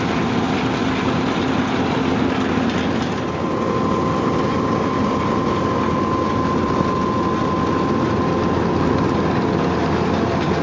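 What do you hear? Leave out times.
New Holland TX67 combine harvester running while harvesting barley, the engine and the threshing and cutting machinery making a loud, steady mechanical din.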